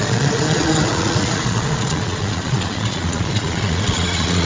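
Steady road traffic passing close by: car and motorbike engines with tyre noise.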